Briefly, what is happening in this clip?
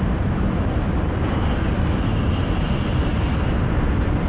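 Wind rushing over the microphone of an action camera riding on a moving bicycle, a steady low rumble.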